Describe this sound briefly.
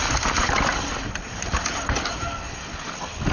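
Intense Tracer mountain bike descending a rocky dirt trail, heard from a camera on the rider: wind rumbles on the microphone while the tyres roll over dirt and rock and the bike rattles and knocks over bumps.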